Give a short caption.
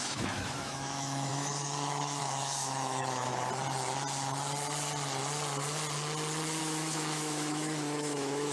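Diesel engines of modified pulling tractors running at full throttle under heavy load while dragging a weight-transfer sled.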